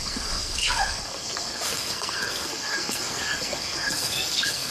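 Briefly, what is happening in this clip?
Tropical forest ambience.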